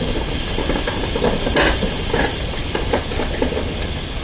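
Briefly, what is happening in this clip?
Hard plastic parts of a Legacy Titanus toy being handled: a few sharp clicks and knocks.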